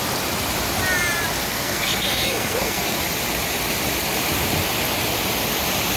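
Mountain stream rushing over rocks, a steady noise of flowing water. A few short high chirps come about one and two seconds in.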